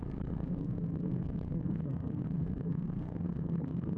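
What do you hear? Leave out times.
Steady wind rush on a mountain bike's low-mounted camera microphone, mixed with the knobby front tyre rolling on asphalt as a constant low drone.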